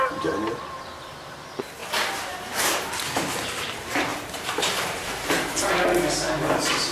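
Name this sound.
call to prayer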